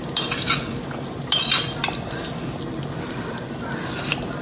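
Metal spoon scraping and clinking against a bowl of stew: a handful of short, sharp scrapes in the first two seconds, then quiet.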